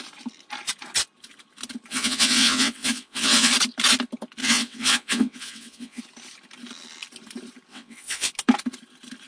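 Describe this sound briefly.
Paper and aluminium foil being handled and wrapped around small containers.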